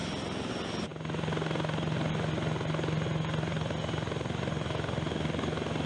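Eurocopter Tiger attack helicopter running with its rotor turning and its twin turboshaft engines at power, hovering just above the ground: a steady rotor and turbine noise with a low hum. It jumps louder about a second in.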